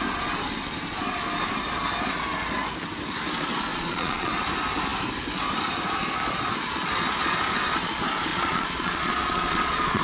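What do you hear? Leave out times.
Milking parlour machinery running with a steady mechanical hum.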